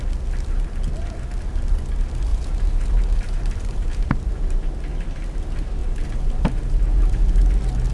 while windows are open, Maribor, Slovenia - snowflakes on paper
snowflakes, paper, cars sliding on nearby street, snowplough, passers by, steps ...